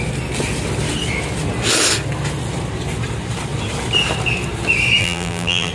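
Small birds chirping in short high notes, several in the second half, over a steady low background hum, with one brief loud burst of breathy noise, like a sneeze, about one and a half seconds in.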